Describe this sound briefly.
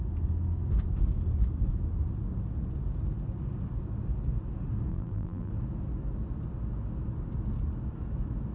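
Steady low rumble of tyre and engine noise heard inside a moving car's cabin.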